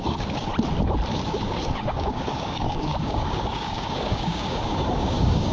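Sea water rushing and splashing around a surfer in the waves, with wind on the microphone. The rush is steady, dotted with small splashes.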